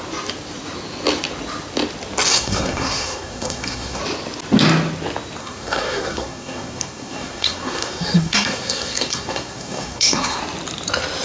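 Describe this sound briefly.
A person eating pork sekuwa and raw cucumber, chewing and biting with many irregular crunches and sharp mouth clicks.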